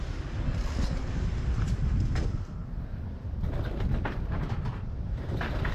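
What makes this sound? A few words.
mountain bike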